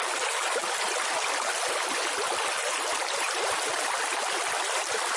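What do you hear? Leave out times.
Steady rush of running water, like a flowing stream, even and unbroken throughout.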